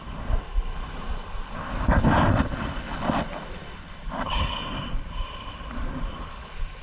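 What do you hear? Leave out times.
Handling noises of fish being picked from a fishing net on a boat deck: rustling, scraping and knocks.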